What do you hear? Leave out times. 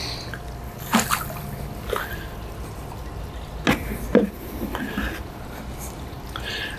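Scattered knocks, clicks and small splashes as borate powder is scooped from a plastic bucket and broadcast by hand into a swimming pool.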